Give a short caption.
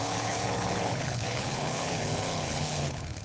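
Loud, unmuffled demolition derby car engines revving, their pitch wavering up and down.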